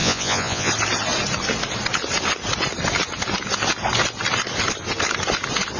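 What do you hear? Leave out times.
Police body-worn camera audio during a foot chase: irregular thumps and rattles of running footfalls and jostled gear over a constant hiss of wind and clothing rubbing on the microphone.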